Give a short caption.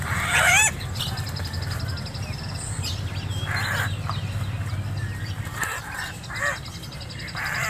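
Koak kaok (friarbird) calling: harsh, crow-like calls and several quick runs of short arched notes, over a steady low hum.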